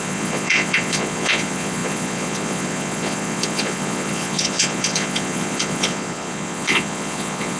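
Scattered sharp metal clinks and taps of hand tools against the main caps and bolts of a 6.4 Hemi engine block. The loudest comes just under a second in, a quick cluster follows about five seconds in, and another comes near the end.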